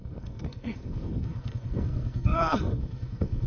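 Honda dirt bike engine idling, a steady low rumble mixed with wind on the microphone. About two and a half seconds in, a person gives one short exclamation that rises and falls in pitch.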